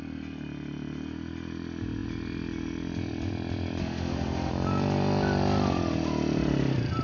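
Small engine of a youth quad ATV running, its note climbing and getting louder about halfway through as it rides closer, then easing off briefly near the end before picking up again.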